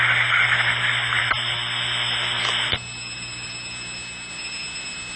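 Hiss and hum of an old telephone line on a recorded call. There is a faint click about one and a half seconds in and a sharper click near three seconds, after which the line noise drops lower.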